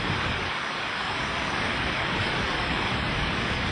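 Hurricane-force wind and driving rain: a steady, loud rushing noise.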